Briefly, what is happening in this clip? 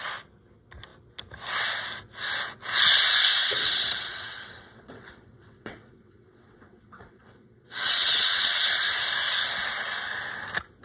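HO scale passenger car on turned metal Roll-Tru wheels rolling along model railroad track, pushed by hand: a light hissing rolling sound in three short pushes.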